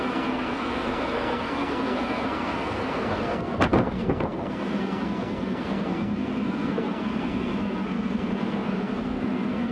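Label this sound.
train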